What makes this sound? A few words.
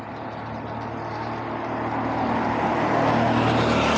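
vehicle engine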